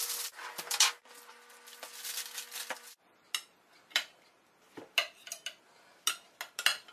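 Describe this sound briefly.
Kitchen handling sounds: soft rustles and knocks over a steady electrical hum for the first part.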